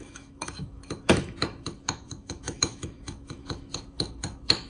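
A metal fork clinking and scraping against a ceramic bowl as it mixes a crumbly flour, sugar and butter topping: quick taps, about four or five a second. The loudest strike comes a little over a second in.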